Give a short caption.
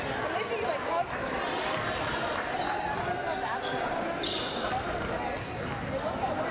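Live sound of an indoor basketball game in an echoing gym: sneakers squeaking on the hardwood, the ball bouncing, and players and spectators calling out and chattering over one another.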